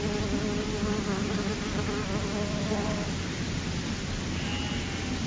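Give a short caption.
Summer field recording from an upland farm: a flying insect buzzing near the microphone, its pitch wavering, over a steady low rumble.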